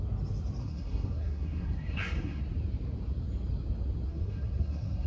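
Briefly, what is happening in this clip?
Outdoor ambience.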